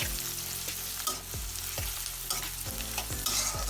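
Sliced onions, garlic and bay leaves sizzling in hot oil in a metal wok while a spatula stirs and scrapes them, knocking sharply against the pan about three times. The onions are being fried until they turn light brown.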